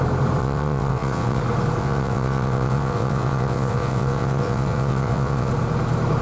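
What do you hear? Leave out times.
Tractor engine running steadily as the tractor drives along, heard from inside its cab.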